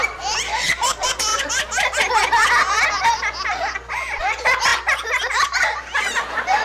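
A woman and a young boy laughing together, their high-pitched laughs overlapping in quick repeated peals.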